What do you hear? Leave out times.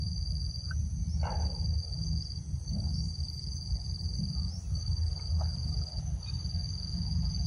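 Insect chorus in the forest.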